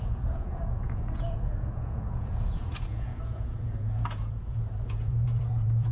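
Light clicks and taps as a wire is pulled along the plastic cowl trim of an engine bay, over a steady low hum that grows louder in the second half. Short high chirps come in the first half.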